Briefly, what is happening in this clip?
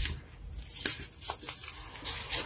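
Newspaper crinkling and tearing as it is unwrapped by hand from around a small egg: soft, irregular rustles and rips.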